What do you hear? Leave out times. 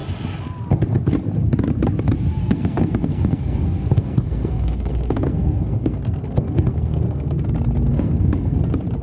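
Fireworks going off in quick succession: many sharp bangs and crackles from aerial shells and low fountain shots over a dense deep rumble, with a crackling hiss swelling now and then.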